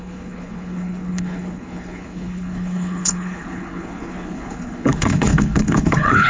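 A low steady hum, then about five seconds in a sudden loud burst of banging and knocking followed by shrill screams that rise and fall in pitch.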